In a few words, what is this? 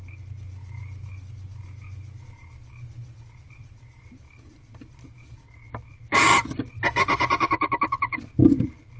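frogs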